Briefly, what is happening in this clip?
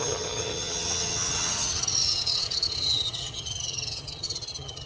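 Radio-controlled model helicopter's motor and rotor running with a steady whine.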